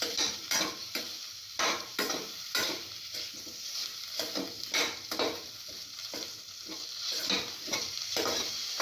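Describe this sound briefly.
A spatula stirs tomato, cottage cheese and eggplant in a hot pan, making rapid clicks and scrapes against the pan over steady frying sizzle.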